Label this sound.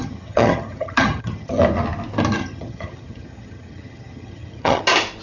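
stirring spoon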